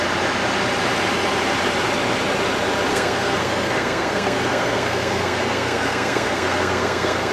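Steady drone of a cruise boat's engine under way, with a low hum beneath an even rush of water and wind noise.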